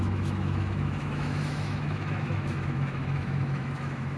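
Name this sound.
engine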